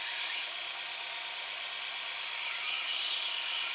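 Belt grinder with a fine-grit abrasive belt grinding the edge bevel of a hardened 5160 steel tomahawk head, a steady rasping hiss that swells about every two seconds as the blade is worked across the belt, bringing the edge close to sharp.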